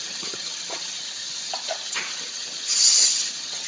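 Steady faint hiss of compressed air from a 4R air-bearing spindle running with carbon sleeves, with a few small ticks. About three seconds in comes a louder burst of air hiss lasting about half a second.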